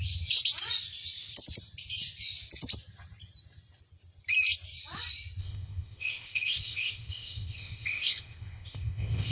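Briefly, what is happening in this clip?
Caged lovebirds chattering in rapid high-pitched bursts with short breaks.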